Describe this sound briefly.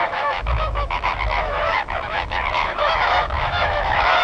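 A flock of greater flamingos calling all together in a dense, unbroken chorus of goose-like honks, as they crowd together in their group courtship display.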